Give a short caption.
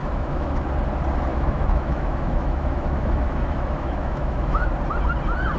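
Steady road and engine noise heard inside a car cruising at about 47 mph, a low rumble with tyre hiss.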